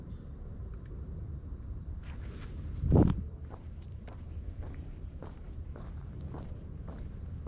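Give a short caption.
Footsteps on a paved path at a steady walking pace, over a low, steady rumble.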